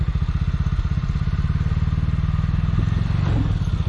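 CFMOTO UFORCE 600 side-by-side's single-cylinder engine idling steadily with an even, rapid low putter.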